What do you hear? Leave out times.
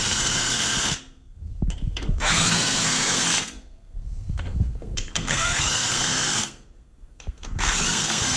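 Cordless power tool spinning cylinder head bolts out of a PSA EB three-cylinder engine through a socket on an extension.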